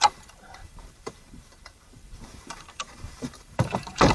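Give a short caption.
Knocks and clatter of gear being handled on a boat deck: a dozen or so sharp clacks.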